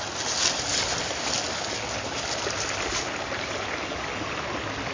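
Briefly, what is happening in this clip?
Shallow woodland brook running steadily.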